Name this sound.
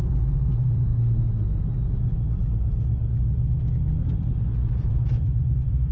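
car engine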